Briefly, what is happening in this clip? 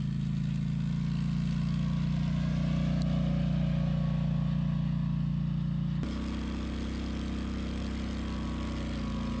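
Polaris Sportsman 850 ATV's twin-cylinder engine running at a steady speed as it drives across a field.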